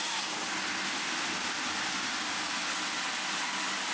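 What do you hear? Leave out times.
Sawmill machinery running: a log carriage and headrig band saw make a loud, steady mechanical clatter and hiss, with occasional clunks.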